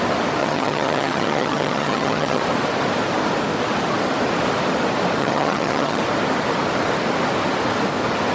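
Whitewater river rapids rushing loudly and steadily, churning around boulders.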